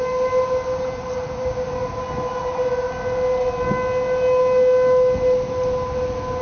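Outdoor tornado warning siren sounding one steady held tone, swelling a little louder about four and a half seconds in.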